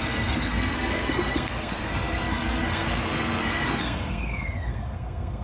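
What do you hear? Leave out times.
iRobot Roomba 980 vacuuming carpet: its vacuum fan's steady high whine over brush and drive noise.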